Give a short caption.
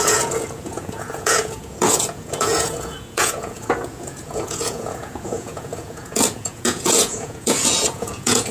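Chopped chayote pieces being tipped from a perforated steel bowl into an aluminium pressure cooker.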